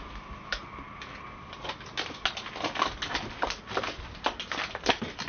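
A thin plastic tub of soft margarine spread crackling and cracking as gloved hands crush and squeeze it. It makes a string of irregular sharp clicks and crackles.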